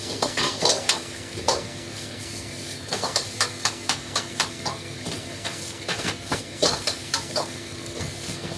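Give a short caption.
Fried rice being stir-fried in a wok over a gas burner: the metal ladle scrapes and clanks against the wok in quick runs of strikes, over steady sizzling and a hum.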